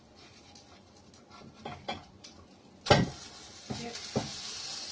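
Wooden spatula knocking and scraping in a frying pan as sardine patties are turned in hot oil, with one loud clank about three seconds in and two lighter knocks after it. The oil sizzles more loudly from the clank onward.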